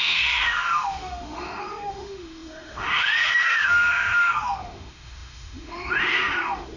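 Cats caterwauling in a face-off between two cats: three long, wavering yowls about three seconds apart, each trailing off into a lower, quieter moan.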